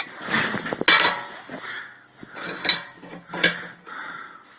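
Short pieces of cut steel tube clinking and clattering against a steel workbench as they are handled: a few sharp metallic knocks, the loudest about a second in.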